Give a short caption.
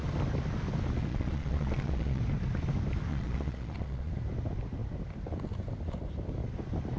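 Airflow buffeting a handheld action camera's microphone in flight under a paraglider: a loud, steady, low wind rumble with occasional faint ticks.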